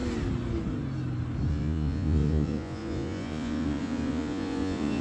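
Jeep Cherokee XJ engine revving hard under load as it claws up a loose sandy slope, its pitch wavering and dipping about halfway through, then climbing again.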